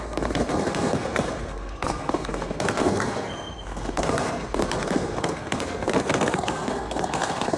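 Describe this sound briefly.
Fireworks going off in quick succession: a dense run of bangs and crackles.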